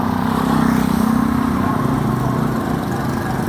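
Motorbikes passing along a street, one engine swelling to its loudest about half a second in and then fading, over a steady traffic hum.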